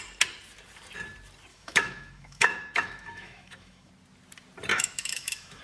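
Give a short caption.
Sharp metallic clinks and taps from a socket wrench working the bolts on a rear brake caliper as the caliper is unbolted from its bracket.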